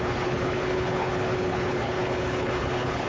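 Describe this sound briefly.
Fendt 714 Vario tractor's six-cylinder diesel engine pulling hard and steadily as it drags a weight-transfer sled along the track, with a steady whine over the engine drone.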